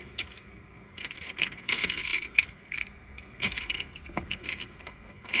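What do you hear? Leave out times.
Black plastic pieces of a Crazy Octahedron Plus twisty puzzle clicking and rattling against one another in irregular bursts as they are handled and fitted together during assembly.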